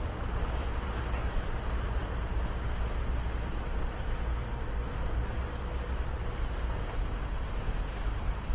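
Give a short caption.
Passenger boat under way: its engine running steadily and water rushing past the hull, with wind buffeting the microphone in uneven gusts.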